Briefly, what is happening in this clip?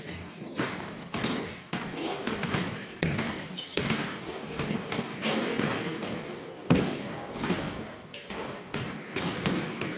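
Basketballs bouncing on a hardwood gym floor, a quick run of sharp echoing bounces, with a few short high squeaks and voices in the background.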